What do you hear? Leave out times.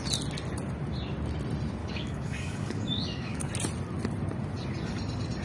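Birds chirping now and then in short, high calls over a low outdoor background, with a few sharp clicks or taps.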